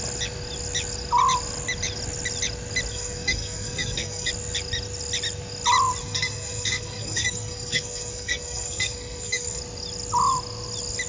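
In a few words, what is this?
bird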